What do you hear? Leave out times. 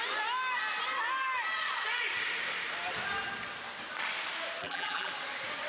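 Sounds of an ice hockey game in an indoor rink: repeated thuds and clacks of puck, sticks and boards, with voices calling and shouting across the ice.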